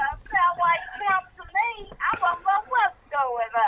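A woman talking, her words too unclear to make out.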